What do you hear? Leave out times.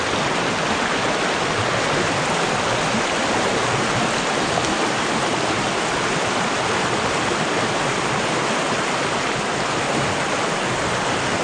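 Shallow river rushing over rocks in small rapids.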